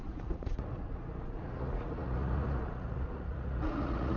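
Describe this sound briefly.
Ram 3500 pickup truck's engine running steadily.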